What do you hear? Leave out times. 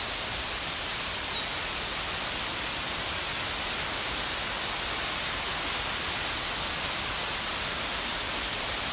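Mountain stream swollen by the previous day's rain, rushing with a loud, steady noise.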